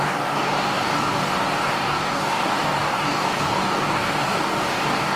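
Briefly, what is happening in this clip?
130-horsepower John Deere 6630 tractor running steadily while it pulls a Tramspread 24-metre dribble-bar slurry applicator, with a steady whine over the engine.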